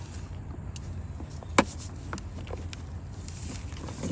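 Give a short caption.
Dry lumps of white Turkestan clay being handled in a plastic tub: they knock and scrape against each other and the tub as they are shifted and one is lifted out. There are three louder knocks.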